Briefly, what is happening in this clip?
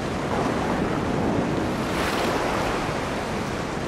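Sea water washing along the hull of a sailing ship under way, with wind.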